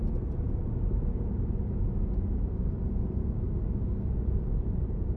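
Steady low rumble of a car driving on an asphalt road: engine and tyre noise heard from inside the cabin.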